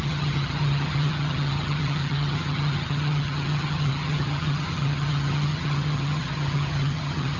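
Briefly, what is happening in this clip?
Boat engine running steadily.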